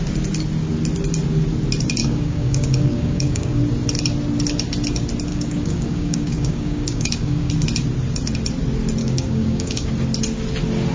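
Quick, light clicks in irregular clusters, from long fingernails tapping and scraping over a pale green comb. A steady low hum sits beneath.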